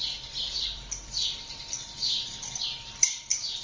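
Hand pepper mill being twisted to grind pepper, giving short high squeaks about twice a second, with two sharp clicks a little past three seconds in.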